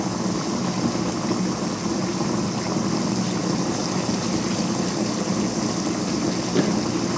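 Ground-beef and tomato sauce simmering in a frying pan on a gas burner: a steady bubbling hiss, with one faint tick near the end.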